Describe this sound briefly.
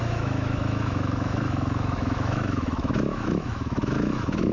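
Yamaha WR450F's single-cylinder four-stroke engine running under changing throttle as the dirt bike is ridden over rough trail, with scattered knocks and clatter.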